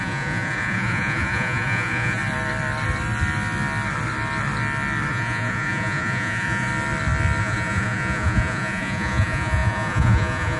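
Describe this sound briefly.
Electric dog-grooming clipper running steadily with an even buzz as it clips the hair between a standard poodle's rosettes.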